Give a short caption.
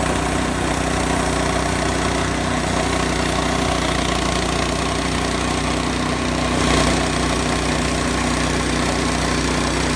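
Small gasoline engine of a Frontier OS18 band sawmill running steadily while its band blade cuts a board off a freshly felled locust cant.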